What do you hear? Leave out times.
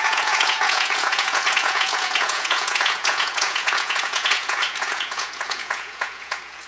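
Large audience applauding.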